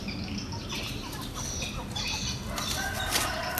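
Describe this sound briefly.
Outdoor garden ambience: small birds chirping on and off throughout.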